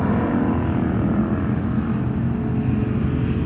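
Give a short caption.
Dirt-track Hobby Stock race car engines running around the oval, the steady drone swelling and easing as the cars circle.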